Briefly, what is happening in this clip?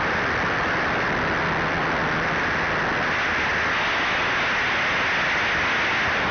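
Steady engine drone inside a high-wing light aircraft's cabin.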